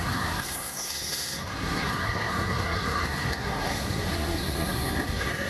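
Metal lathe running steadily as its cutting tool turns brass bar stock, with high squealing tones from the cut that come and go, some sliding down in pitch.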